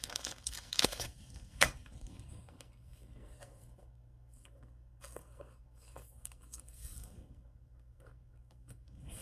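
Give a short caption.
Gloved hands handling trading cards and plastic cello-pack wrappers, crinkling and crackling.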